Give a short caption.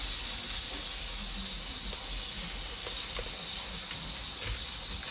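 Meat sizzling on a hot gas grill grate as it is laid down. The steady sizzle starts suddenly at the outset.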